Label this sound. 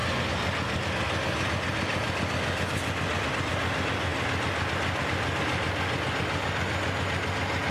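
model train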